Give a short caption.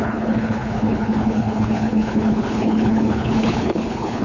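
Steady engine and road noise heard from inside a moving car, with a constant low hum.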